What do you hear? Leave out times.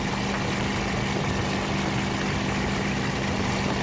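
Tow boat's engine running steadily at speed, a constant drone with a strong low hum, over the rush of water and spray.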